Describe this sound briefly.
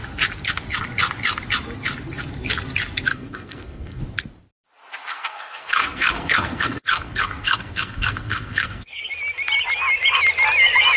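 A run of fast, evenly spaced clicks.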